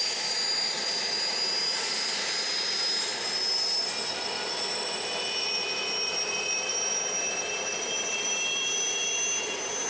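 Alouette III helicopter's turbine running on the ground before lift-off: a steady rush of engine and rotor noise under a high turbine whine that rises slowly in pitch as it spools up. A second, lower whine joins about four seconds in and also climbs.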